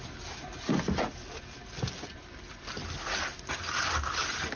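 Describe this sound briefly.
Builders' trowels scraping and packing wet mortar against the outside of a metal recessed manhole-cover tray frame, bedding it into the frame's groove.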